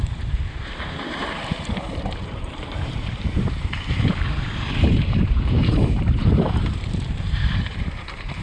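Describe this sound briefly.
Wind rushing over a GoPro's microphone and mountain-bike tyres rolling over dirt and gravel on a fast downhill run. The Canyon Torque rattles and clicks over bumps.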